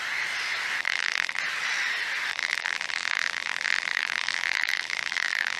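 Continuous chorus of animal calls, many overlapping calls forming a steady, wavering high-pitched band without pauses.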